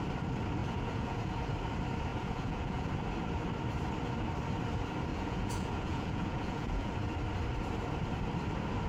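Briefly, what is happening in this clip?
Steady low mechanical rumble with a faint hum, unchanging throughout, with a couple of faint clicks.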